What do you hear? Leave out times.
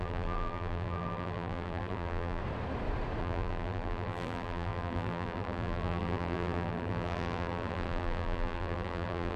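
Heavy diesel semi truck running with a steady rumble as it pulls a lowboy trailer forward.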